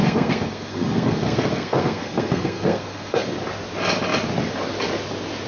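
Irregular light knocks, clicks and rustling of objects being handled and moved around.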